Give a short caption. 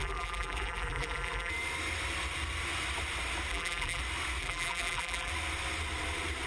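Heavy wind rushing over the onboard microphone of the Buckeye Current RW2 electric racing motorcycle at speed.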